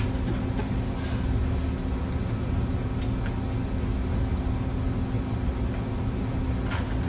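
Steady low rumble and a constant low hum of background room noise, with a faint hiss and a few faint ticks.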